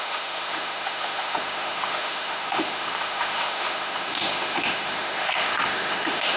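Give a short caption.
Irregular small clicks and taps of a Torx screwdriver and the plastic and metal parts of an aftermarket paddle shifter as a long screw is driven to fix it behind the steering wheel, some clicks coming in quick pairs.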